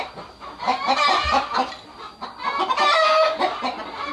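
Chickens clucking in a series of short calls, loudest about three seconds in.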